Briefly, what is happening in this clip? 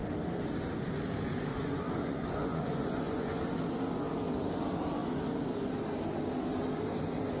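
A field of 305 sprint cars racing, their V8 engines running together in a loud, steady, unbroken drone.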